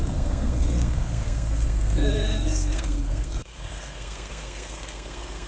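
Rushing water of the fast-flowing Neelam River with wind rumbling on the microphone. The sound cuts off abruptly a little past halfway, leaving a quieter, even river rush.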